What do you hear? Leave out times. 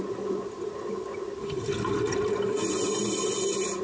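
Scuba diver breathing through a regulator underwater.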